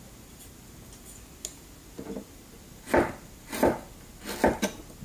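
Kitchen knife chopping vegetables on a cutting board: quiet at first, then about six sharp, uneven knife strikes from about one and a half seconds in.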